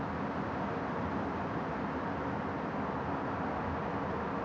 Kinsealy, Vent i Circulacio
Wind and Traffic
Leinster, Republic of Ireland